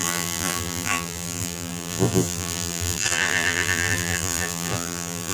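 Hot tempering of ghee and spices sizzling briefly in the broth as a small iron tadka pan is tipped over a ceramic bowl. Then scattered clinks of metal on crockery, the loudest a sharp ringing clank a little past halfway as the pan is set down, and a spoon stirring in the bowl.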